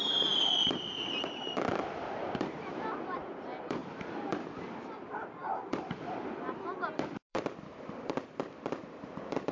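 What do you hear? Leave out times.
Fireworks display: aerial shells bursting in a string of sharp bangs.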